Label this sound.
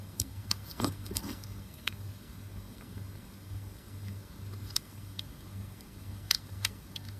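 loom hook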